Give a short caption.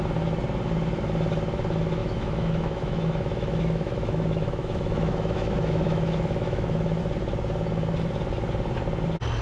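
Tractor diesel engine running steadily while pulling an eight-bottom moldboard plow through the soil, with the rush of dirt turning over the plow bottoms; the plow is a light load, so the engine is not working as hard as when subsoiling.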